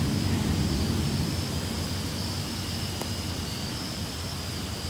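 Low rumble of distant thunder rolling and slowly fading away, over a steady chirring of insects.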